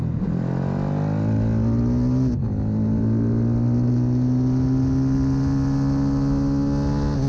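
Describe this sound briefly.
CW 140 pit bike's single-cylinder four-stroke engine heard on board at racing speed, revving hard. Its pitch climbs as it accelerates and drops sharply when the throttle shuts, several times over.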